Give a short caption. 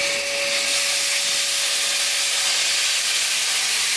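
Steam locomotive (a replica Central Pacific 4-4-0) letting off steam.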